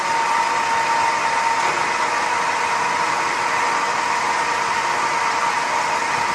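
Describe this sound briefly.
Centre lathe switched on with a click.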